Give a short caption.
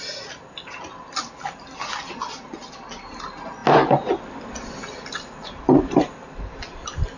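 Table sounds of a meal: chopsticks clicking and scraping against small ceramic bowls, with chewing.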